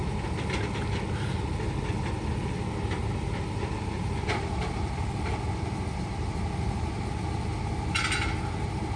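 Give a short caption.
Engine of a Fahr M44 combine harvester idling steadily, with a few short sharp knocks from the trailer ramps being handled.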